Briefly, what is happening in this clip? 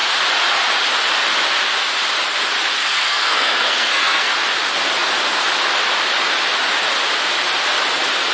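A steady, loud hiss like heavy rain, with two faint knocks late on.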